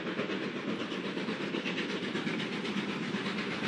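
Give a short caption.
Two GWR Manor class 4-6-0 steam locomotives double-heading a passenger train.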